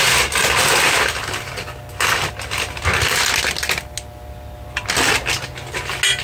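Plastic wrapping crinkling and rustling as a part is pulled out of its bag, in several spells, with one sharp click near the end.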